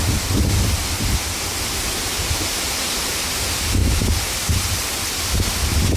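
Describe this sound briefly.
Steady outdoor hiss with irregular low buffets of wind on the microphone.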